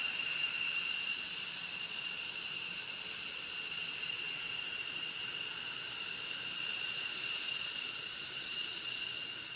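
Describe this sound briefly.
F-15 fighter jets' twin Pratt & Whitney F100 turbofans running at taxi power: a steady piercing whine with two high tones over a rumble.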